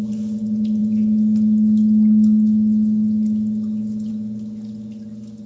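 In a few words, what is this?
drone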